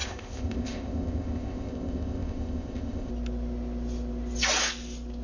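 Masking tape pulled off the roll in one short rasp about four seconds in, with a small click near the start, over a steady electrical hum.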